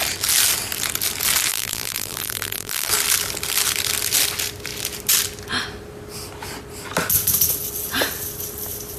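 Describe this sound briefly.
Soft fabric baby book with a crinkly lining being grabbed and squeezed, crinkling in irregular bursts, over a faint steady hum.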